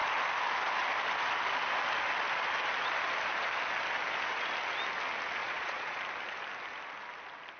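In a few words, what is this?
applause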